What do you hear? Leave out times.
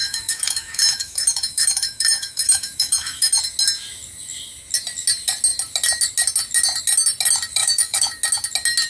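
Metal teaspoon stirring sugar into black tea in a ceramic mug, clinking quickly against the inside of the cup.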